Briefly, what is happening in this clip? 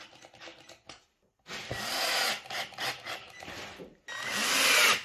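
Cordless drill-driver driving 20 mm screws through a steel ball-bearing drawer runner into a birch plywood drawer cheek. The motor runs in three spells with short pauses between.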